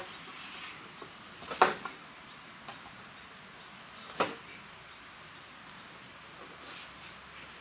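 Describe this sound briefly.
Steady high-pitched drone of insects.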